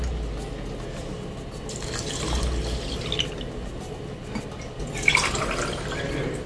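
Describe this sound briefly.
Water poured into a bowl of washed moong dal and rice, splashing and trickling over the grains as the bowl fills for soaking.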